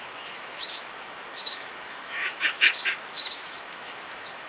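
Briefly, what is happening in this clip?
Wild birds calling at a garden pond.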